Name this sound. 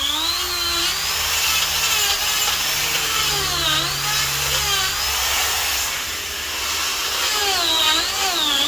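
die grinder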